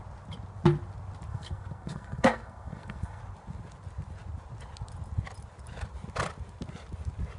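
Hoofbeats of a horse cantering on a sand arena surface, a run of soft strokes. Two louder sharp knocks stand out, about one second and two seconds in.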